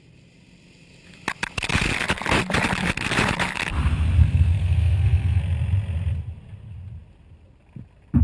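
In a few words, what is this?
tractor engine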